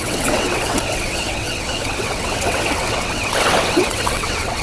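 Seawater trickling and lapping against the stones of a seawall, with a few light clicks and one sharp tap about halfway through.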